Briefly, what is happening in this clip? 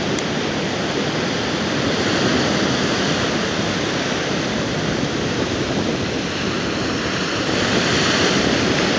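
Ocean surf washing up the sand and around a rock, a steady rush that swells and eases as each wave comes in, with a few short sharp clicks.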